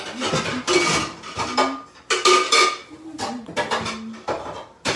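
Kitchen clatter: dishes and utensils clinking and knocking against each other in a series of sharp, uneven strikes, some ringing briefly.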